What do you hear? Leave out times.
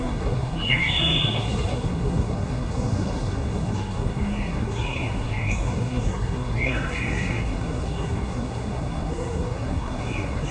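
Wood thrush singing.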